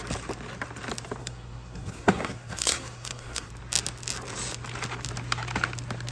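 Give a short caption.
Cardboard box flaps being handled and a thin plastic sleeve crinkling as a tray of plants is lifted out.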